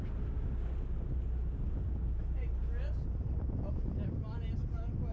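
Wind buffeting the microphone over the steady low drone of a sportfishing boat running at sea, with waves washing along the hull.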